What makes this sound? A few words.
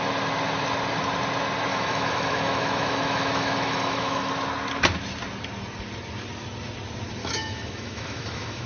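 appliance motor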